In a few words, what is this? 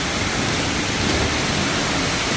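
water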